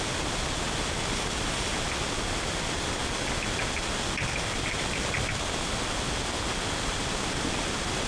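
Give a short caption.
Steady hiss throughout.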